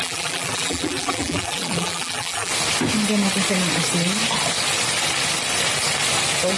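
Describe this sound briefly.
Chicken, potatoes and onion frying in a pan over a gas flame: a steady sizzle, broken by a few short sharp clicks.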